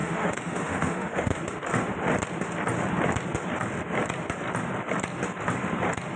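Automatic S-hook wire forming machine running, its cam-driven levers and forming tooling clattering with a fast, continuous run of metallic clicks and knocks.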